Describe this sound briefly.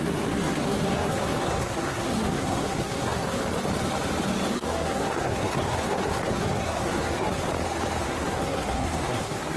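Coleman CT200U-EX mini bike's 196cc single-cylinder engine, fitted with an FMF exhaust, running hard under riding load, with wind hiss over the microphone.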